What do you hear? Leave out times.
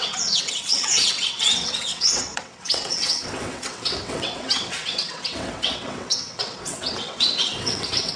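Star finches chirping: many short, high calls overlapping the whole time, with scattered light taps.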